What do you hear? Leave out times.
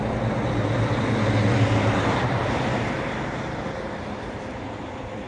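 A motor vehicle passing on the road.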